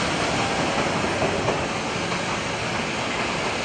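Freight train rolling away on the rails with the EF67 electric banking locomotive pushing at its rear: a steady rushing noise of wheels and running gear, slowly fading.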